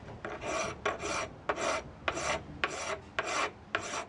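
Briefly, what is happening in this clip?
A coarse round rasp filing a block of yellow wonderstone in runs of back-and-forth strokes, rounding out a stone pipe bowl. There are a few short pauses between the runs.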